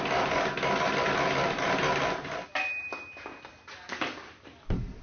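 Sectional garage door rattling along its metal tracks for about three seconds, then a short high beep and two sharp thumps near the end.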